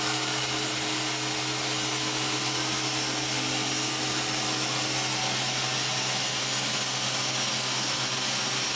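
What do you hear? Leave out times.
Fadal VMC-6030 CNC vertical machining centre running with its table moving and no cutting: a steady machine hum with a hiss.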